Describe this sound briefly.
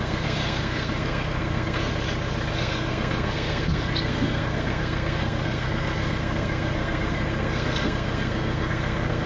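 All-terrain vehicle engine idling steadily. Over it come a few sharp knocks.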